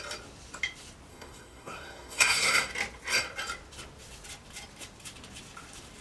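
Metal clamping hardware clinking and rattling as nuts on threaded rods are snugged up around a stack of freshly epoxied timber laminations, just to light tension. It comes in a few short bouts of sharp clinks, the busiest a little past the middle.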